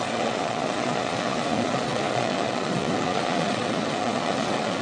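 Steady mechanical background noise, an even hum and rush that holds level with no distinct knocks or clicks.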